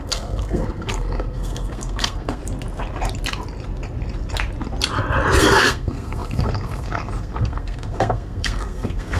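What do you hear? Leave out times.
Close-miked eating of ramen noodles.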